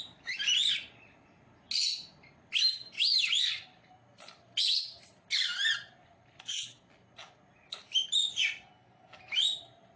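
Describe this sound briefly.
A caged lovebird giving short, shrill chirping calls over and over, at an irregular pace, often two or three in quick succession.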